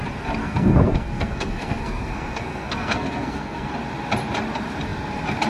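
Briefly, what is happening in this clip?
Kobelco SK200 hydraulic excavator's diesel engine running steadily as it digs in a muddy riverbed, with scattered sharp clanks.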